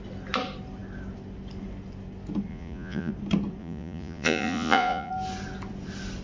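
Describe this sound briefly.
Steel ladle scraping and clinking against a large metal cooking pot and a clay serving bowl as chicken curry is ladled out: a string of separate knocks.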